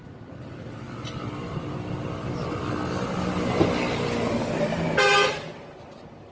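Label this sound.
arc welder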